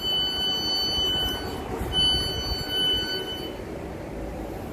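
Door warning alarm of a Class 455 electric multiple unit: long, high, steady beeps of about a second and a half each, the last ending about three and a half seconds in, over the low rumble of the standing train.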